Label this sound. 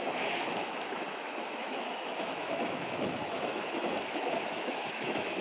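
train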